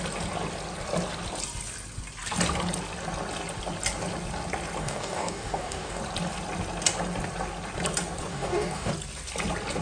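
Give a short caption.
Kitchen tap running into a stainless steel sink as dishes are washed by hand, with scattered clinks and knocks of metal pans.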